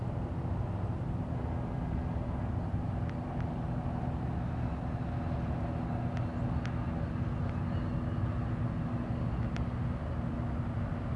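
Steady low rumble of road traffic with a faint steady hum, and a few faint sharp ticks scattered through it.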